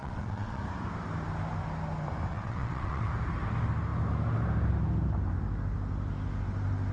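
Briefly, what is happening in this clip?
Street traffic.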